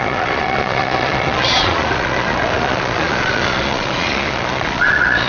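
Harbour ambience with a steady low mechanical hum from the moored fishing boats, a single sharp click about four and a half seconds in and a brief higher-pitched sound near the end.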